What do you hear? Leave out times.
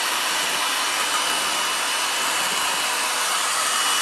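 Electric chainsaw running steadily as it carves into a juniper's wood, with a steady motor whine.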